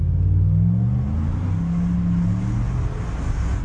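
Supercharged 5.7 Hemi V8 of a Ram 1500 pickup accelerating under part throttle, heard from inside the cab. The engine note climbs, then steps back down partway through as the transmission shifts up, and climbs again.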